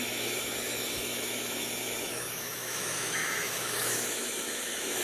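Steady radio static hiss from a receiver with no programme audio, with a faint, short two-tone beep a little past the middle.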